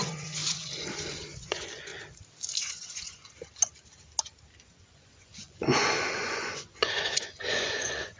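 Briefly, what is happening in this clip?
Water hissing and spraying from the loosened threaded joint of a brass water pressure regulator as it is unscrewed, with dripping and light clicks from the fitting being handled. The spray comes in spells.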